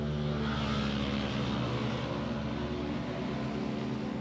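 Motor scooter engine idling steadily.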